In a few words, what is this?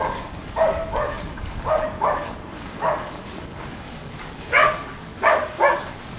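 animal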